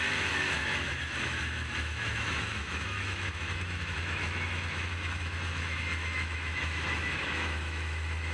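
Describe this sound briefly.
A dirt-track modified race car's V8 engine running at racing speed, heard from close behind the engine. The engine note rises and falls repeatedly as the car accelerates and lifts around the oval, with a steady hiss of wind and track noise over it.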